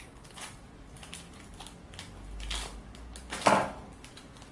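Scissors snipping and a foil blind bag crinkling as it is cut and pulled open, with one loud, sharp clack about three and a half seconds in as the scissors are set down on the wooden table.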